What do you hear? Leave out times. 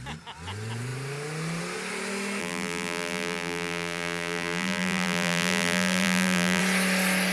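Mercedes-Benz G-Class engine revving hard as the four-wheel-drive climbs out of a deep muddy rut.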